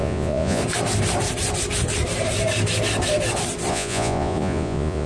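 A cloth rubbed quickly back and forth along a wooden board, applying wood stain, about six strokes a second for around three and a half seconds.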